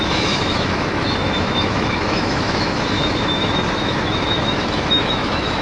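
Truck running: a steady mechanical rumble with a faint high-pitched whine over it.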